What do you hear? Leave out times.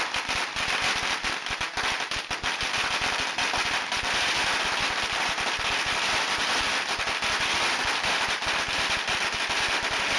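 A long string of firecrackers going off.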